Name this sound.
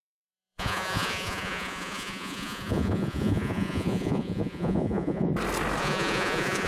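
wind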